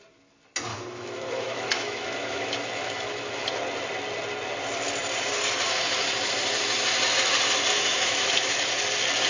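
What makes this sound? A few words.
bandsaw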